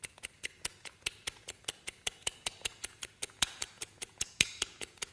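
Hand whisk beating egg white in a small ceramic bowl, its wires clicking against the bowl in a steady rhythm of about five strokes a second. The clicking stops just before the end.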